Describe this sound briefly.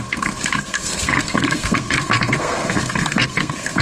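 Thick egg-and-flour batter being mixed by hand in a shallow metal bowl: irregular wet squishing and slapping with many sharp little clicks.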